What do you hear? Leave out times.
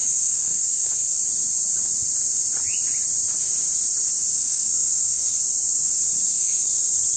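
Steady, high-pitched insect chorus, with a few faint taps now and then.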